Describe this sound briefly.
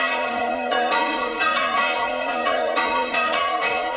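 Full peal of three swinging church bells, their clappers striking in an overlapping, unsynchronised rhythm with long ringing tones.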